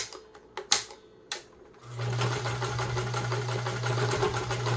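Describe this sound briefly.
A few sharp clicks.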